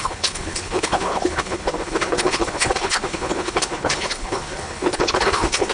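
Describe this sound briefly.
Close-miked chewing of a mouthful of broccoli.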